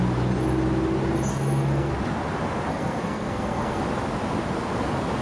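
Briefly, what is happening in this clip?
Street traffic.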